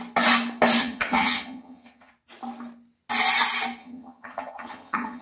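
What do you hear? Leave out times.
A metal trowel scraping and scooping soil across a hammered metal tray, the tray ringing faintly with each stroke.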